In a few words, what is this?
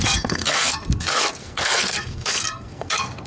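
stone chipping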